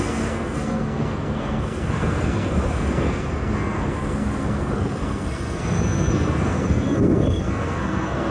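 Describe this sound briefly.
Freight train of loaded double-stack container wagons rolling along the track: a steady rumble of wheels on rail with the low hum of a diesel locomotive engine.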